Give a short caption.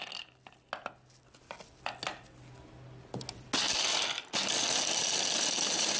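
Electric mini chopper grinding whole hazelnuts into a coarse meal.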